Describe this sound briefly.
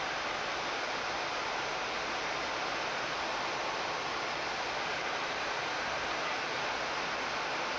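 Steady rushing flight-deck noise of a Boeing 787-9 taxiing, the airflow of the cockpit ventilation and the engines at taxi power.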